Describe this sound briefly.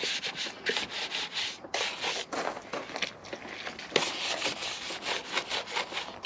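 Brush scrubbing wet, soapy engine-bay surfaces: quick, repeated scratchy back-and-forth strokes of stiff bristles.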